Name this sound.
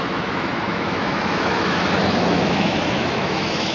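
traffic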